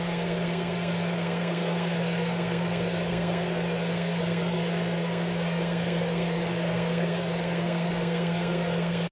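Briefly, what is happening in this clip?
Magic Bullet personal blender motor running steadily, puréeing a mix of banana, avocado, aloe vera and oils into a smooth conditioner.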